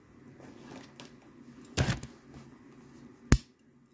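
Handling of an enamelled metal bangle on a wooden tabletop: faint rubbing and fingering, a soft knock about two seconds in, and one sharp click near the end.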